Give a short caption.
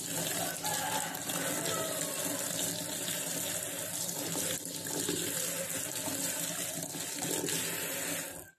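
Kitchen tap running, the stream splashing over hands as they rinse chicken stomach above a plastic colander in a steel sink.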